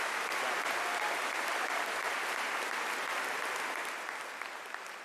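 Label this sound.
applause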